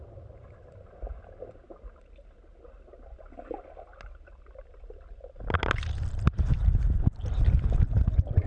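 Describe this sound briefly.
Underwater bubbling and gurgling from a swimmer breathing out bubbles beside the microphone, heard underwater and muffled.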